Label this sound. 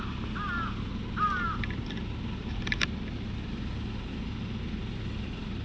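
crow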